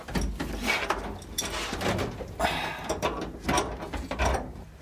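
Irregular metallic clicks and knocks of hand tools and parts being worked at an aluminium firewall.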